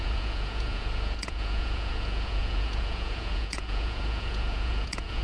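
Three sharp computer-mouse clicks, spaced one to two seconds apart, over a steady low hum and hiss.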